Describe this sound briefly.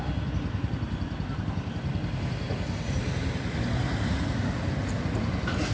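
City street ambience: a steady low rumble of traffic.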